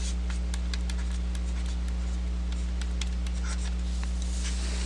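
Light writing strokes, faint scattered taps and scratches, over a steady low hum.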